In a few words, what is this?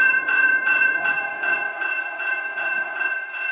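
crossing bell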